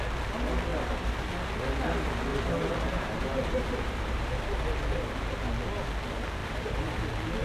berlin, sanderstraße: hinter imbiss, unter sonnenschirm - the city, the country & me: under sunshade of a fried chicken takeaway
people talking in front of fried chicken takeaway, busy staff, it begins to rain
the city, the country & me: july 19, 2012
99 facets of rain
contribution for world listening day